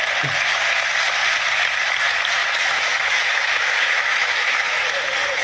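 An audience applauding: steady, dense clapping.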